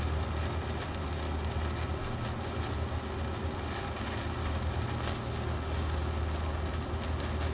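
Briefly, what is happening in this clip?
Gold sparkler burning with a steady crackling fizz of fine ticks, over a constant low hum that is the loudest part of the sound.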